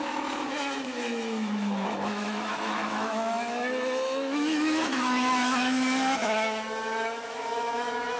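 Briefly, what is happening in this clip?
Single-seater race car's engine revving hard under full-throttle acceleration uphill. Its pitch climbs and falls repeatedly through gear changes.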